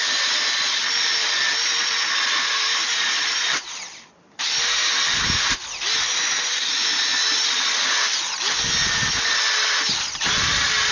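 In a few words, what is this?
electric drill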